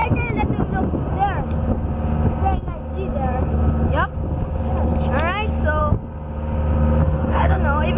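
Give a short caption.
Outrigger boat's engine running steadily under way, with wind and water noise.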